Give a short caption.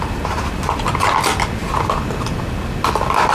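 Small clicks, taps and rustles of hands handling a small cardboard skin-cream carton.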